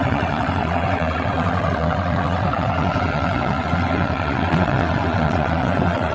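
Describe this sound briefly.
Diesel farm tractor engine running steadily under load while driving a trailed potato harvester.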